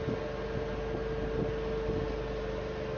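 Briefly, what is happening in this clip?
Small hybrid electric boat under way in a choppy sea: a steady motor hum holding one unchanging tone, over wind and water noise.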